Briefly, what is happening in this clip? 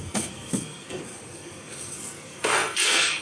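Several sharp metallic clicks and knocks from a hand handling a steel automatic screw feeder.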